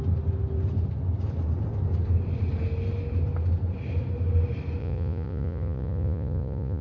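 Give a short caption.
Moving car heard from inside the cabin: a steady low rumble of engine and tyres on the road, with a faint tone that rises and falls as the car changes speed.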